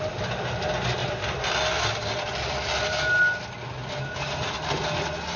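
Blackpool double-deck electric tram running past and pulling away on its rails: a low rumble with a steady whine, and a brief higher whine about two-thirds of the way through.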